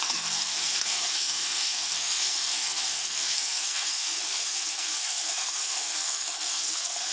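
Ground wet spice paste frying in hot oil with fried onions in a kadhai, sizzling steadily.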